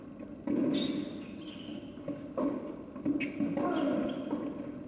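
Tennis ball struck by rackets and bouncing on an indoor hard court during a point: several sharp impacts a second or two apart, each echoing in the hall.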